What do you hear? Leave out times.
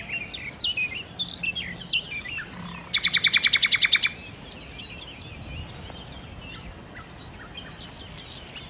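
Nightingale singing.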